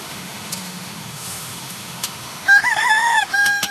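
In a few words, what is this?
rooster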